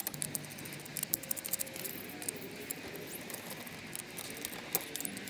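Light, scattered clicks and rattles from handling a plastic circuit breaker, its wires and a screwdriver.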